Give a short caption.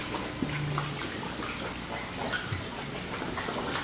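Steady, faint bubbling and trickling of water in a shallow tadpole tub, air rising from the sponge filters, with a few small splashes.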